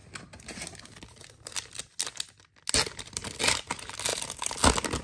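Foil MetaZoo booster pack crinkling in the hands as it is torn open; the crackling gets louder and busier about two and a half seconds in.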